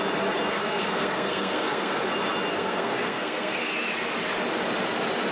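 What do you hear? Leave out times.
CDH-210F-2 handkerchief tissue machine line running with a steady, loud mechanical din.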